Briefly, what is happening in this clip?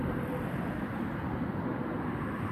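Steady rumble of city traffic, an even wash of noise with no single event standing out.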